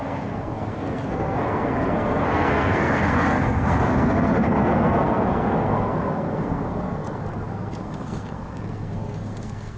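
A motor vehicle driving past: its rumbling noise swells, peaks about halfway through and fades away.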